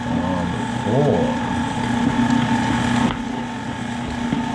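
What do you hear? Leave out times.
KitchenAid stand mixer running with its wire whisk attachment, beating an egg into thick brownie batter in the steel bowl: a steady motor and gear whir.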